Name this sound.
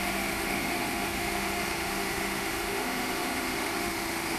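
sawmill engine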